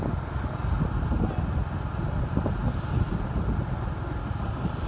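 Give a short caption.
Wind buffeting the microphone over the engine and tyre noise of a vehicle travelling at speed along a highway: a steady, gusty low rumble.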